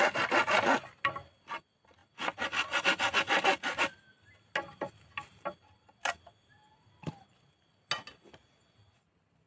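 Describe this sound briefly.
Bamboo poles being sawn by hand.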